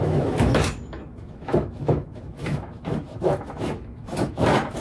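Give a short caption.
Hand tools being rummaged and handled: irregular metallic clicks, clunks and rattles.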